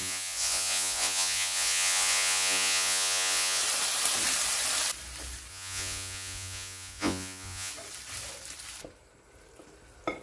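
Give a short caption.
Lobster meat and tomalley frying in garlic oil in a nonstick pan, sizzling steadily while a wooden spatula stirs and knocks against the pan.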